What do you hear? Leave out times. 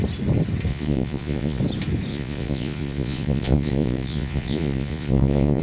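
Steady wind buffeting the microphone, mixed with tyre noise rolling on asphalt while moving along a road.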